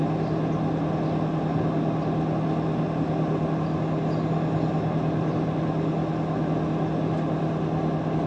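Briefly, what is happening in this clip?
Steady low mechanical hum, like an idling engine or machine, holding one pitch throughout.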